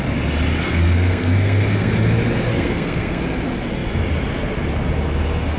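Steady low outdoor rumble of city background noise, swelling a little between about one and two and a half seconds in.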